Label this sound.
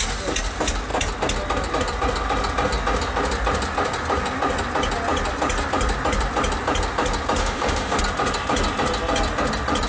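tractor engine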